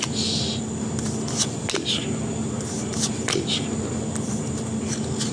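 Trading cards being flipped through by hand: three light clicks and a few short scratchy slides of card against card, over a steady low hum.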